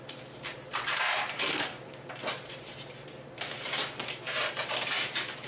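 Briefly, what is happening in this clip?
Long latex modeling balloons rubbing and squeaking in irregular bursts as they are handled and twisted.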